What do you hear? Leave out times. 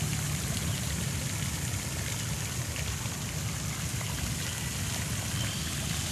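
Many small fountain jets spraying into a shallow pond, the water splashing steadily onto its surface.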